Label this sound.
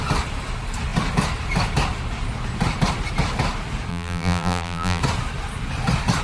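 freight train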